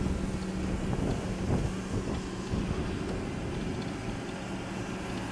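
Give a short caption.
Asphalt paving machinery running steadily: the paver's diesel engine and hydraulics hum.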